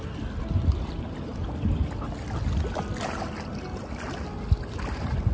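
Gusty wind buffeting the microphone, with uneven low rumbles, over the splashing of choppy lake water.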